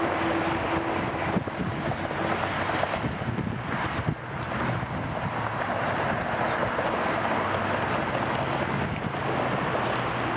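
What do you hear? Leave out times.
A Boeing 757-200's Pratt & Whitney PW2037 turbofans at takeoff thrust through the takeoff roll and lift-off, giving a steady loud rush of jet noise.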